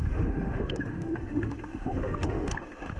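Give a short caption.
Muffled underwater water noise picked up by a submerged camera moving through lake weeds.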